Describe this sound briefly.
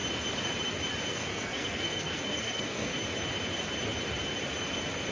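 Steady roar of a swollen, muddy river in flood rushing past.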